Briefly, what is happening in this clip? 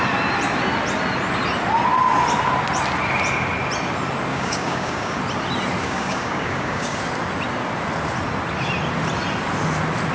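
Scattered bird calls and short chirps over steady background noise.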